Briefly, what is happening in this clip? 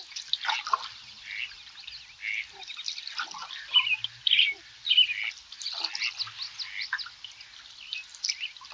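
A chorus of small birds chirping and calling in short, quick notes throughout, over light dripping and splashing of water from a canoe paddle.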